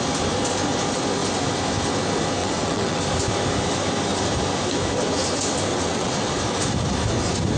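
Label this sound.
ambient hum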